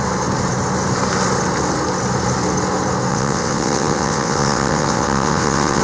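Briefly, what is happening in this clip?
John Deere 6.8L six-cylinder diesel engine of a 2004 John Deere 7220 MFWD tractor running at a steady speed.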